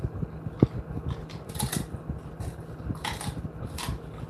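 Dog gnawing on a dried chew treat: irregular soft clicks and crunches, with a few brief sharper crackles about two, three and four seconds in.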